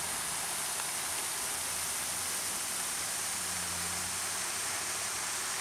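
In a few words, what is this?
fountain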